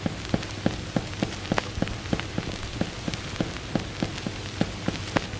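Turntable stylus riding a spinning vinyl record: irregular crackle and pops, a few a second, over a quiet steady surface hiss and low hum.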